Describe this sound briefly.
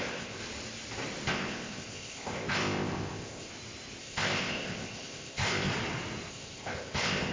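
A 5-ton electro-hydraulic die forging hammer.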